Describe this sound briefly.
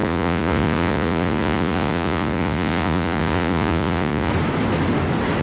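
An Indian Railways goods train's covered wagons rolling past close by over a steel bridge: a steady, loud rumble and rattle of wheels on rails.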